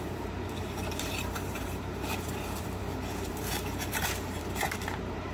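Dry sphagnum moss and leaves of a bare-root plant rustling and crackling in the hands, in several short crackles, the sharpest about four and a half seconds in, over a steady low hum.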